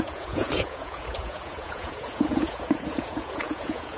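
A metal cooking pot being washed by hand in a shallow flowing stream: water sloshing and splashing as the pot is rubbed, with two loud sharp knocks in the first second and smaller clicks after, over the steady trickle of the stream.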